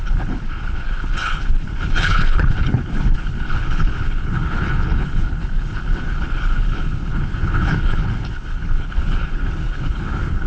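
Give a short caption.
Wind buffeting a GoPro camera's microphone, a steady low rumble, while skis slide and scrape over wind-packed snow.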